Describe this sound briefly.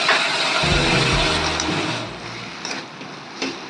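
Potato and pea curry frying in a kadhai: a steady hiss over a low rumble.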